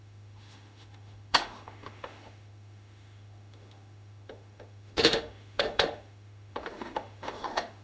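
Hard plastic clicks and knocks from handling the Dolce Gusto Eclipse capsule machine's capsule holder: one sharp click about one and a half seconds in, then a run of knocks and rattles from about halfway through, the loudest near the middle. A low steady hum runs underneath.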